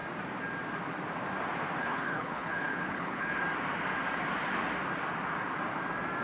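Steady outdoor background rumble with no distinct events, a faint thin whistle coming and going over it, and a couple of faint short chirps about six seconds in.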